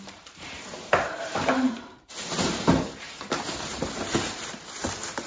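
Thin plastic shopping bag rustling and crinkling in irregular bursts as a hand rummages through the groceries inside it.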